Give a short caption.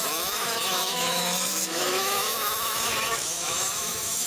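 Several 1/5-scale HPI Baja RC buggies with small two-stroke petrol engines racing together, the engines revving up and down over each other with constantly shifting pitch.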